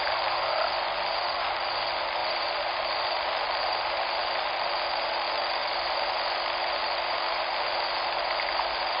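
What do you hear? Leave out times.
Steady, even rush of flowing river water, with a few faint brief ticks.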